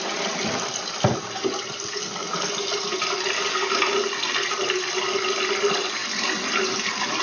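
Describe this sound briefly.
Water pouring and splashing out of a plastic wet-tumbling barrel into a container in a utility sink, as the carbon-darkened rinse water is tipped out from among the stainless steel pins and brass cases.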